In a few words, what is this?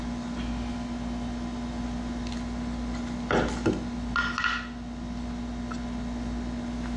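circular saw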